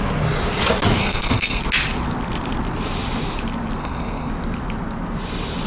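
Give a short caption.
Handling noises at a crepe stall.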